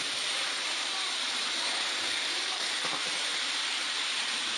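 H0 model train rolling along the track, heard as a steady hiss with a few faint ticks, picked up on board the moving model.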